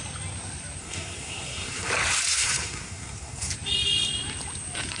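Water splashing and streaming off a cast net as it is hauled out of a pond onto stone steps, with one louder splash about two and a half seconds in.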